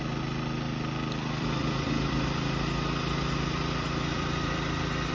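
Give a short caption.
Westinghouse WH2200iXLT inverter generator's 79cc engine running steadily in efficiency mode under a heat-gun load.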